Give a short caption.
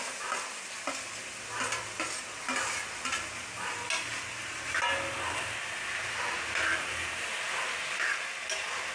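Chopped mixed vegetables frying in oil in a pressure cooker, with a steady sizzle, while a steel spoon stirs them, scraping and clinking irregularly against the pot.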